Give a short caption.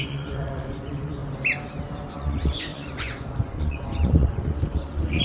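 Birds calling: short high chirps that repeat throughout over lower, steadier calls.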